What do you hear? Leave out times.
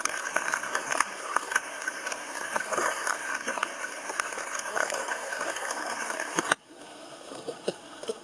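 Underwater noise picked up by a camera held below the surface: a steady wash of water hiss with many scattered clicks and crackles.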